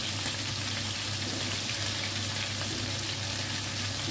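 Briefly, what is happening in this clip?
Chicken pieces frying in hot oil in a wide pan, a steady sizzle, with a few sharp ticks scattered through it.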